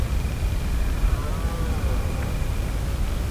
Sound effects > Animals
250910 22h44 Gergueil D104 - Brame
Subject : Stag bellowing in Gergueil. Sennheiser MKE600 with stock windcover. P48, no filter. A manfroto monopod was used. Weather : Processing : Trimmed and normalised in Audacity. Notes : Electric poles were close. So there's a slight buzz :/ Other spots we tried didn't have much activity or too much wind.